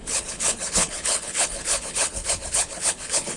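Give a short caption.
Peeled white radish (mooli) being rubbed back and forth on a round stainless-steel hand grater: quick, regular rasping strokes.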